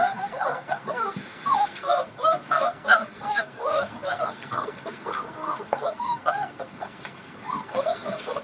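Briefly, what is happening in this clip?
A litter of four-week-old puppies whimpering and squeaking: many short, high, wavering calls overlapping one another, with sharp clicks from their feeding at a metal bowl.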